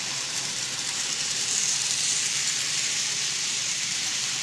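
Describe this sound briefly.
N gauge model trains running on track.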